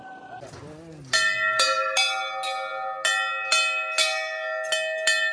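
Hindu temple bell rung repeatedly by hand. Starting about a second in, there are roughly ten strikes in quick, uneven succession, each ringing on into the next.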